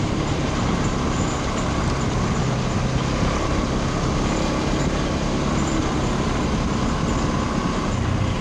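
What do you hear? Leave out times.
Motorcycle being ridden along a dirt and gravel forest track: steady engine running and road noise from the tyres over the rough surface.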